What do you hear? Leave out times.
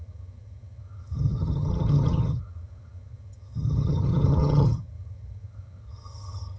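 A person snoring.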